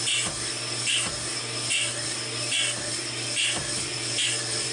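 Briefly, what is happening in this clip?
Vertical cylinder hone running in the bore of a Kawasaki KLR dual-sport motorcycle cylinder under a flow of oil, taking out the final few thousandths to put the cross-hatch in after boring oversize.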